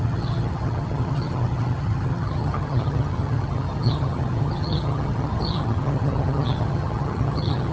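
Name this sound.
bird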